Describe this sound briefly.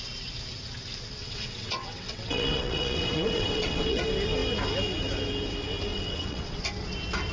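Street food stall ambience: a steady hiss of pakodas frying in a kadai of oil, traffic noise, and a few sharp knocks of hands and utensils on the steel counter.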